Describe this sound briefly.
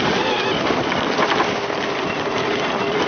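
Electric dirt bike ridden at speed along a snowy, rutted track: steady wind on the microphone and tyre noise, with a faint steady whine from the electric motor.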